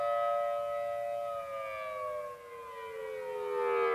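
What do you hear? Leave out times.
Federal Signal Thunderbolt 1000T outdoor warning siren sounding its dual tone, two steady notes together.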